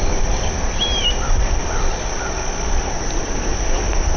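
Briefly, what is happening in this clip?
Natural field ambience: a steady high-pitched insect drone, with birds calling now and then.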